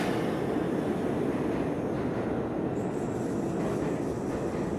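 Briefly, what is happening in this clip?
New York City subway G train pulling out of an underground station: a steady rumble of wheels and motors on the rails.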